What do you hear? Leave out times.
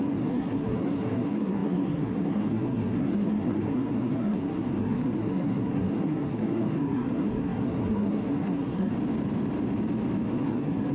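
Steady in-cabin noise of an Airbus A320-200 on approach, heard from a seat beside the engine.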